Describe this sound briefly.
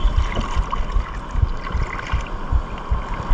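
Shallow sea water sloshing and lapping around a wading angler, with wind buffeting the microphone in uneven low thuds.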